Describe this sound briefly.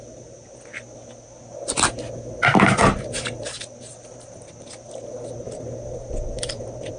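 Glossy slime being peeled out of plastic moulds and squeezed by hand: sticky crackling, clicks and small pops.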